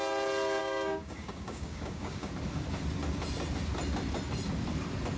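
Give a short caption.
Diesel freight locomotive air horn.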